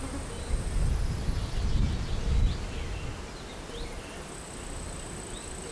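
Summer countryside ambience: a high, thin insect trill that comes in twice, about a second each time, over a few short bird chirps. A low, gusty wind rumble runs under the first half.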